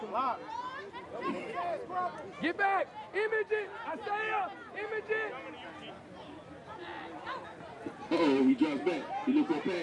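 Several sideline voices talking and calling out over one another, with louder shouting starting about eight seconds in.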